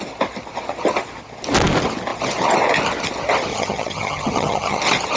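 Scuffle of a fistfight: a loud thud about one and a half seconds in, then rustling and scattered knocks as the fighters struggle on the leaf-strewn ground.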